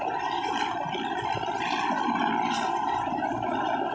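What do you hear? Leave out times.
Mi-17-type military transport helicopter running on the ground with its rotors turning: steady turbine and rotor noise that holds level throughout.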